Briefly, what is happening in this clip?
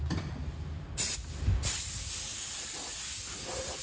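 A short blast of pressurized spray.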